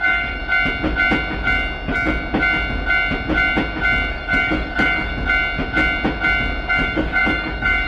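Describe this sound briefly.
Japanese railway level-crossing warning bell ringing with rapid, evenly repeated "kan-kan" strikes, over the rumble and wheel clatter of trains passing through the crossing.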